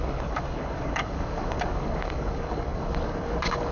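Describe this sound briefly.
A car being driven: a steady low rumble of engine and road noise.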